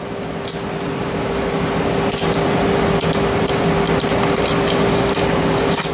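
Scattered small crackles and clicks of a paper butter wrapper being peeled off pieces of cold butter, over a steady background hum.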